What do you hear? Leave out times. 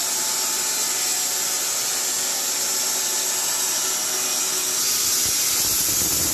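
Carpathian SMSA 110 band sawmill running with its blade cutting through a squared timber beam.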